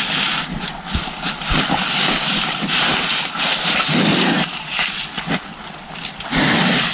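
A cow breathing and sniffing at close range as it noses into a tent, with two louder puffs of breath about four and six and a half seconds in.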